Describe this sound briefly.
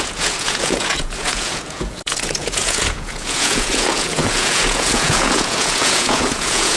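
Plastic carrier bags and plastic wrapping crinkling and rustling as takeaway food is unpacked onto a table, with several sharp knocks as containers and a can are set down.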